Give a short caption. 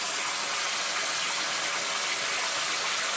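Scattered small clicks and knocks from handling a shower valve's trim.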